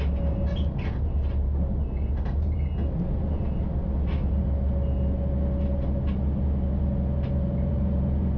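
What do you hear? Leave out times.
City bus heard from inside the cabin while under way: the engine's low drone and road noise run steadily, with frequent small rattles and clicks from the bodywork.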